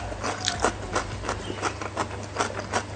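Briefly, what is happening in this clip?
Close-miked crunching and chewing of a fresh cucumber slice.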